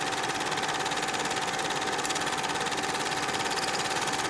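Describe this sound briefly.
Super 8 film projector running: a steady mechanical whir and rattle from its motor and film transport, with a constant hum.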